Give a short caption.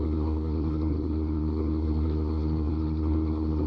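1988 Mack R model diesel truck engine running loud through straight five-inch dual exhaust stacks with no mufflers, pulling at a steady note.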